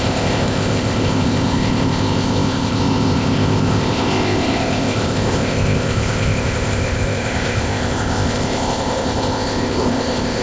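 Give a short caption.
Caterpillar CS-583C single-drum compactor's diesel engine running steadily.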